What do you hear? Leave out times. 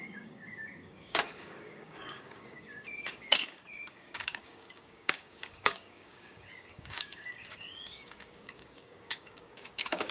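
Pliers working on old TV circuit boards.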